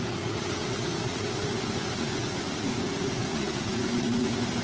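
Water rushing out through the sluice gates of the Rohri Canal regulator, a loud steady noise.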